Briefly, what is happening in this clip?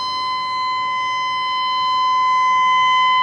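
Federal Signal 612 six-horn rotating tornado siren sounding a steady single-tone alert in a test, insanely high-pitched with no rise or fall in pitch.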